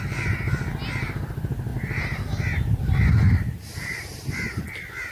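Crows cawing over and over, a few short calls a second, over a low rumble that swells and then stops about three and a half seconds in.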